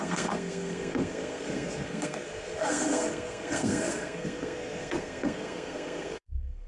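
Clicks, taps and short scrapes as a white slider is worked along a black track and the track is handled and set on a fibreglass-covered model yacht deck. The sound drops to quieter room tone near the end.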